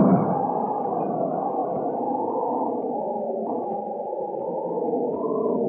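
Film background score: low, muffled, sustained tones that waver slowly, dipping a little in the middle and swelling again near the end.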